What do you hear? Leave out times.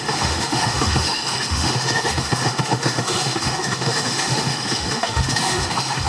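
Experimental noise performance: a loud, continuous droning and rattling wall of sound with a rapid throbbing underneath.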